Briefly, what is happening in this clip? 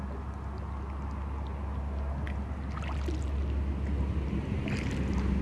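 Small waves lapping and splashing over stones.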